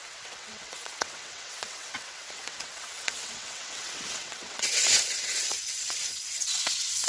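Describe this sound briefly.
Rain falling on a tarp shelter: a steady hiss with many sharp drop ticks.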